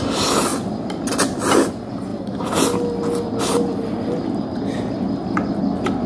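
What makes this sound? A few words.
slurping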